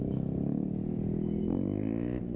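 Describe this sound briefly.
Motorcycle engine running under way, heard from the rider's own bike.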